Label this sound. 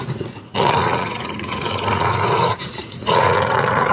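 dog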